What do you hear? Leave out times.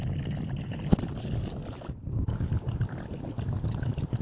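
Hands handling and rubbing a mask on a head form, with scattered small clicks and taps over a low, uneven rumble.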